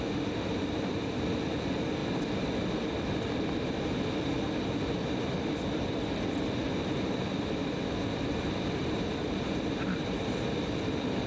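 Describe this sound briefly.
Airliner cabin noise on final approach: the jet engine just outside the window and the rushing airflow, a loud steady din with a constant whine running through it.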